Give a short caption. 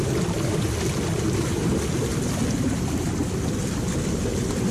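Hot tub jets running: a loud, steady rush of churning water that starts suddenly and holds evenly.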